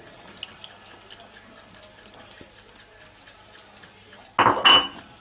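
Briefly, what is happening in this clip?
Cooking oil poured from a mug into a glass bowl of grated carrot batter: a faint liquid trickle with small scattered clicks.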